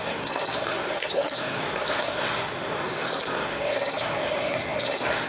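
A cricket chirping, short trills of a few pulses repeating a little more than once a second. Now and then a sharp crack pops from the burning wood campfire.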